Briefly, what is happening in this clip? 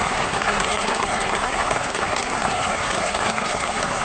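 A pot of seafood stew in a thin sauce boiling, with a steady bubbling and many small crackling pops.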